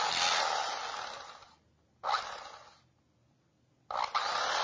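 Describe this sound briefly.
Cuisinart electric knife's motor running as its serrated blade saws through a tomato.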